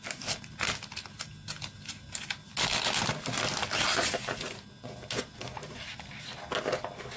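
Clear plastic zip-lock bag crinkling in the hands as it is opened, a run of short crackles and rustles, loudest from about three to five seconds in.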